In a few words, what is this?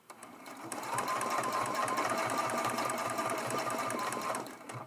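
sewing machine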